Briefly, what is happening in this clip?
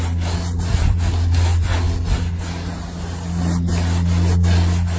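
Paintbrush scrubbing paint onto a rough-sawn wooden fence panel, a rubbing, scraping sound in repeated strokes with many small sharp ticks. A steady low hum runs underneath and is the loudest part.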